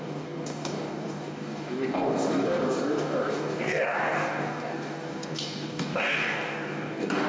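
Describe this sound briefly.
Indistinct voices of workers talking in a large hall, in bursts, over a steady low hum, with a few sharp knocks.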